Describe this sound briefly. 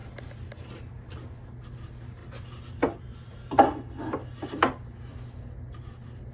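Wooden boards being handled.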